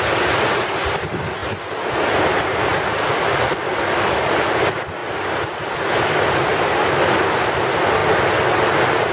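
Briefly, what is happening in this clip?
Heavy tropical-storm rain pouring down in gusting wind: a loud, steady rush that swells and dips with the gusts.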